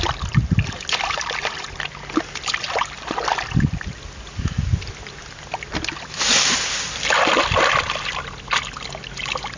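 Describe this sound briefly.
Hands sloshing, scooping and splashing through shallow muddy water while groping in the mud for fish: irregular small splashes and slaps.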